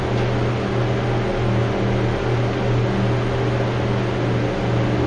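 Lancaster hydraulic elevator car travelling upward, heard from inside the cab as a steady low hum with light running noise.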